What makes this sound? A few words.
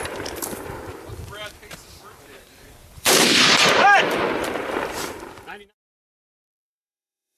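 rifle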